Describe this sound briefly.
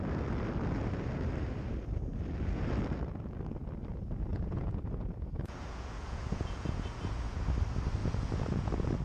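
Airflow buffeting a helmet camera's microphone during a paraglider flight, a steady low rumble of wind noise.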